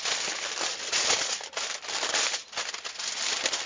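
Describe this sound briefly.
Aluminium foil being folded, crumpled and pressed by hand, crinkling as a sheet is wrapped around a foil food packet for a double layer.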